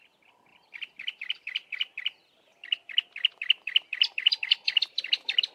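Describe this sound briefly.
A pair of bar-throated apalises singing a duet.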